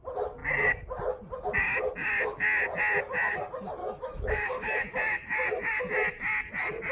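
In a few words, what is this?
dog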